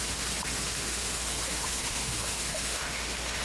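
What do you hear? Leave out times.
Steady trickling and running water of a stream. A few short low hoots sound over it.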